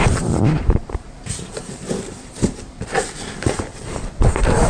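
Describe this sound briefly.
Cardboard shipping box being pulled open by hand: flaps torn apart from the packing tape.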